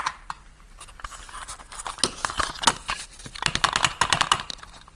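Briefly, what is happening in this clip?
Pink plastic toy knife cutting a yellow toy fruit held together with Velcro on a plastic plate.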